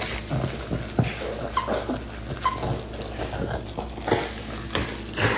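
French bulldog chewing and mauling a plush T-Rex toy: irregular chewing, scuffling and mouth noises, with two short squeaky notes about one and a half and two and a half seconds in.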